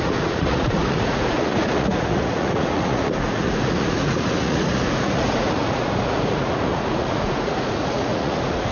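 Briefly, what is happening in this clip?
Steady rushing noise.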